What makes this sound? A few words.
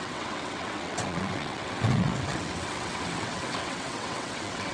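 metal locker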